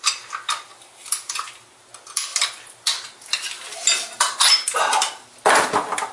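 Metal clinks and scrapes of a wrench and a front disc brake caliper being worked loose from the truck's spindle: many short sharp clicks, with a longer scraping sound about five and a half seconds in.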